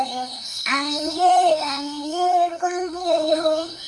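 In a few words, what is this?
child singing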